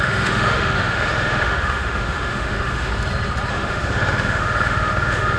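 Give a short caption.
Street-market ambience: a steady low rumble of motorbike traffic under people's chatter, with a steady high-pitched hum.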